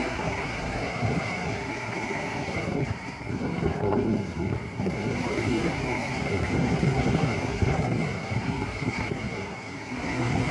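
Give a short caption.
Diesel engine of a Hino truck overloaded with marble boulders, working hard at low speed as it crawls over a rocky track, its pitch wavering up and down with the revs. The sound changes abruptly a few times where the shots are cut together.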